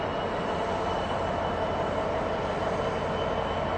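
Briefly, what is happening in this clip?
Diesel locomotive running as it approaches along the line, its engine a steady low drone, with a thin high whine above it.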